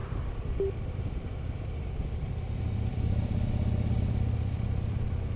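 Touring motorcycle's engine running steadily while riding along a road; its low note grows louder and fuller about halfway through. A short high tone sounds once, about half a second in.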